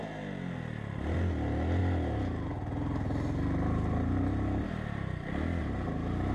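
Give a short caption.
Bajaj Boxer 150 motorcycle's single-cylinder four-stroke engine running under way on a gravel track, its revs rising and falling with the throttle.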